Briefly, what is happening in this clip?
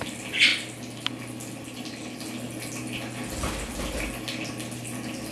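Water trickling and splashing from a budgie shower arch into a tub over a steady low hum.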